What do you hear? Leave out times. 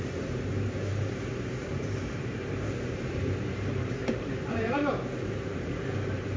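Steady low machine hum with a steady higher tone over it, typical of indoor equipment such as fans or appliances.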